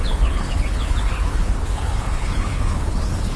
rurberg, hohenhövel, nature and traffic
in the morning time, the crickets in the nearby grass area and the constant traffic here esp. motorbikes in the distant
soundmap d - social ambiences and topographic field recordings
28 June 2010, 12:30